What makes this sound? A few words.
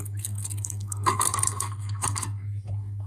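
foil seal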